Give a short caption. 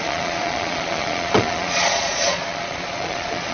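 Sawmill machinery running steadily without cutting, a constant whirring hum, with scattered knocks and clunks as a coconut-palm log is levered into place on the carriage.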